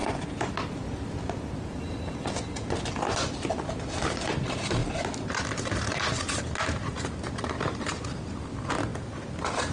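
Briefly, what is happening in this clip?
Stiff paperboard being folded and handled: irregular crisp snaps and clicks as creases are bent and tabs pressed into place, with scraping rustles of card sliding against card between them.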